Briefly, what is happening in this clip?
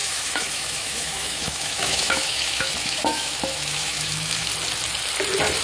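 Chopped onion and tomato sizzling steadily in hot oil in a non-stick pan, stirred with a wooden spatula. A few sharp knocks sound over the sizzle.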